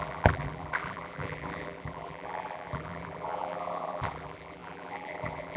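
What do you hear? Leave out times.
Volleyballs struck by hands on sand courts in a large indoor hall: sharp slaps at irregular intervals.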